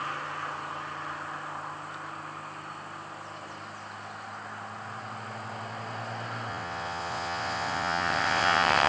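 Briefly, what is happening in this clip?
A motor vehicle passes on the highway.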